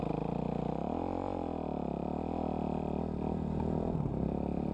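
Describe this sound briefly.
Dirt bike engine running under load while ridden, its revs rising and falling repeatedly with the throttle.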